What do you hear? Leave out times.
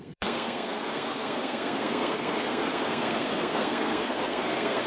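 Heavy rain falling, a loud, even hiss.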